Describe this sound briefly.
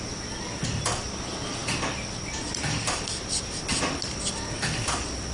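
Pencil lead scratching on paper as it traces around the teeth of a wooden gear.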